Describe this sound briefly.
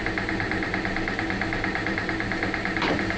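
A metalworking machine tool running steadily while cutting metal.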